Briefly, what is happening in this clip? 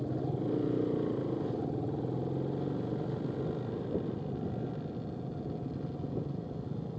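Small motorcycle engine running at low speed, its note rising and falling several times as the throttle is eased on and off.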